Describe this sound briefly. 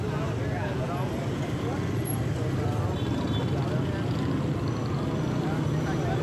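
Street traffic heard from a moving vehicle: steady engine and road noise.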